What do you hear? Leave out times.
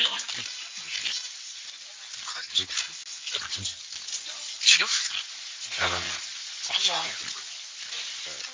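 MiniBox Plus FM ghost box sweeping through radio stations: steady crackling static hiss full of rapid clicks, with brief chopped-up fragments of broadcast voices cutting in and out.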